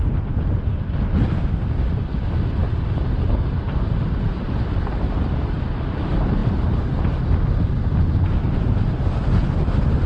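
Wind buffeting a vehicle-mounted GoPro's microphone over the steady low rumble of a vehicle driving slowly along a paved road.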